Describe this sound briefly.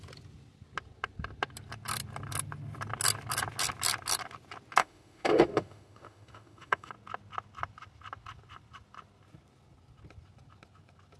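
Hand ratchet clicking in several quick runs as the 10 mm ignition coil hold-down bolts are backed out, with sharp metal clinks and knocks of the socket and bolts between runs.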